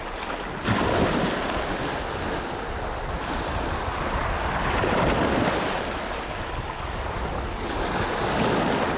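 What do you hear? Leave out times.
Small surf washing in over a rocky shore in repeated surges, with wind rumbling on the microphone.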